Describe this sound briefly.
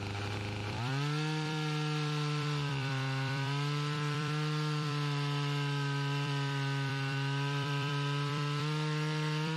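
Old Stihl 041 AV Super two-stroke chainsaw.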